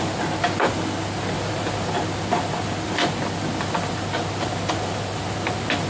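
Sparse sharp clicks and light knocks of plugs and cables being pulled and handled at a frozen Raspberry Pi to power-cycle it. Three louder clicks come about a second in, just after three seconds, and near the end, with fainter ticks between them.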